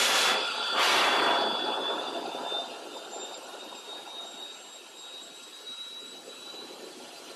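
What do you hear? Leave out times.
PetNF pet force dryer (grooming blower) running, its motor whine rising in pitch as the speed is turned up over a steady rush of air.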